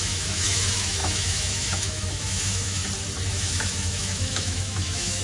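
Diced potatoes, onion and tomato sizzling in oil in a nonstick frying pan. A wooden spatula stirs them, with occasional light clicks as it scrapes the pan.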